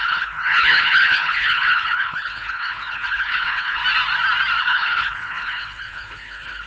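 A flock of geese honking in flight, many calls overlapping, dying down toward the end.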